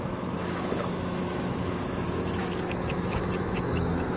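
A tractor engine running steadily in the background with an even, low drone.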